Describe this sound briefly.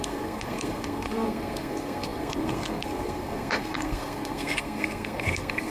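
Small plastic clicks and taps as an emergency-stop push button and its contact blocks are handled and fitted together on a cutting mat.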